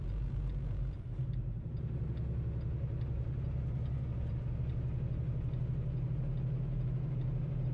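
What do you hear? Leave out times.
Semi truck's diesel engine running steadily under way, a low, even hum.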